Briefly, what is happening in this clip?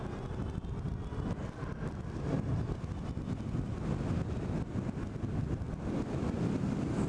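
Street traffic and wind on the microphone during a ride on an e-bike.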